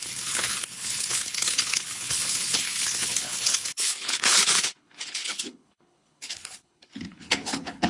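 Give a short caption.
Eggs frying in a four-cup egg pan.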